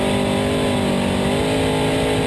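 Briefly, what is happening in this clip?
Sportmod dirt-track race car's V8 engine heard from inside the cockpit, running hard lap after lap.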